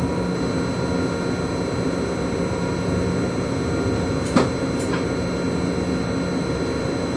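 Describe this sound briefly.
Steady running noise inside the cab of an ÖBB class 1116 Taurus electric locomotive under way: an even rumble with several constant hums and whines from the drive.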